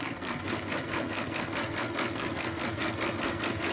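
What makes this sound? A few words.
stitching machine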